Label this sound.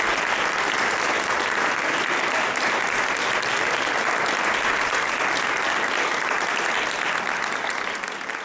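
applause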